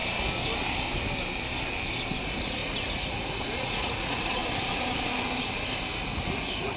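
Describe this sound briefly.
Electric RC helicopter (Esky Honey Bee King 3) flying, its motor and rotor giving a steady high-pitched whine that wavers slightly in pitch, with wind buffeting the microphone.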